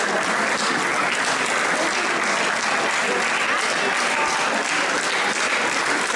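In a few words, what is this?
applause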